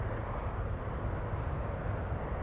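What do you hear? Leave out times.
Jet airliner noise from a Boeing 767 on final approach: a steady, even rush with a low hum beneath.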